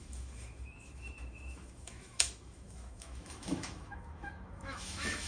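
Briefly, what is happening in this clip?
Scattered knocks and clicks.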